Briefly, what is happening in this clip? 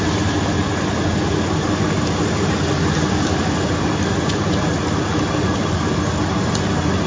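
A motor running steadily: an even hum with constant low tones.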